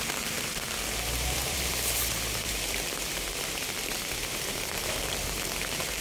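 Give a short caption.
Steady rain falling on a surface: an even hiss with scattered drops ticking.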